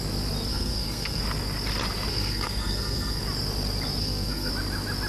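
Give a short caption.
Steady high-pitched insect chorus, a continuous even trilling, over a low constant hum.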